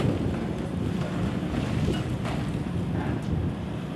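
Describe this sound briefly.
Diesel engines of demolition excavators running steadily.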